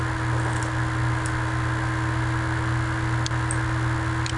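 Steady low electrical hum and hiss of the microphone recording, with a few faint computer mouse clicks.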